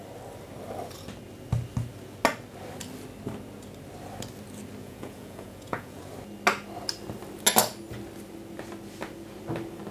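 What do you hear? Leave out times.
Knife cutting rolled dough on a wooden tabletop.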